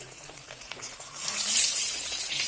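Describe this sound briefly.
Singdas deep-frying in hot oil in a kadhai.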